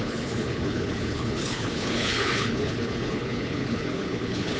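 Long metal paddle stirring and scraping through dry, lumpy feed mix in a large iron kadhai, in short scraping bursts, about one and a half seconds in and again near the end, over a steady low rumble.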